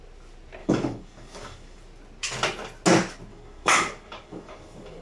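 A few separate knocks and clicks, the loudest two about two and a half and three and a half seconds in, as the battery charger's mains plug and cable are handled and pushed into a wall socket. A faint steady hum comes up near the end.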